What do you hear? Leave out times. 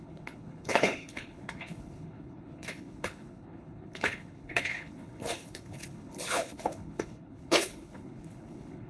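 Irregular clicks, taps and rustles of small objects being handled.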